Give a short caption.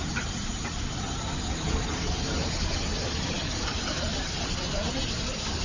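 Steam locomotive standing still and hissing steam steadily, with a few brief knocks.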